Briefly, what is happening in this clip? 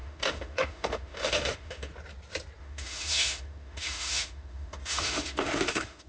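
Hand trigger spray bottle squirting water in quick repeated pumps onto a brick stove.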